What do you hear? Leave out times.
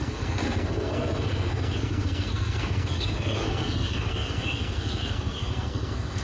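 A small motor engine, like a motorcycle's, running with a steady low rumble.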